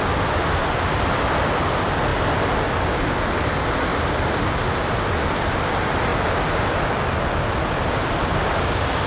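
RS-25 liquid hydrogen and liquid oxygen rocket engine firing during a hot-fire test on its test stand. It makes a loud, steady, unbroken rushing noise, heard from a distance.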